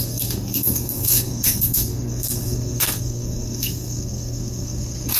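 Paper and fabric rustling and crinkling under the fingers as hands pick at the tape on a pressed sublimation wrap. The crackles come in short, irregular bursts, with two sharper ones near the end, over a steady low hum.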